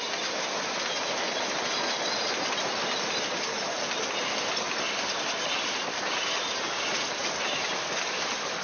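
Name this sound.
steam train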